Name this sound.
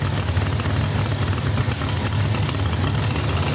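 race car engine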